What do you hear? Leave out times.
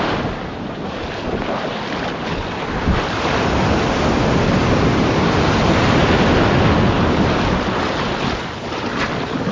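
Breaking surf washing in around a microphone held low at the water's edge, with wind buffeting the microphone.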